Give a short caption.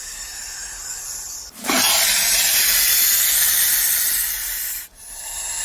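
Snake hissing.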